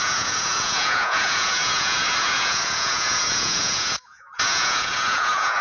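Loud, steady whine of a jet airliner's turbines on the apron, with high held tones over a rushing noise. It cuts out briefly about four seconds in.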